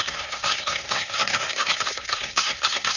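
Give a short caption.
Wire balloon whisk beating pancake batter in a bowl: a fast, steady clicking and clattering of the wires against the bowl's sides as the oil is whisked in.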